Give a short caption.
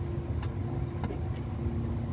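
Steady low drone of an engine running.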